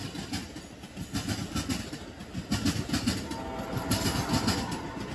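Metra commuter train's bilevel passenger cars rolling along the rails, the wheels clicking over rail joints in an irregular run of clacks over a low rumble, louder in the second half.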